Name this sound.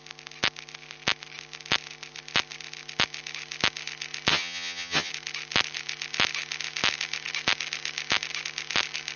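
phone line noise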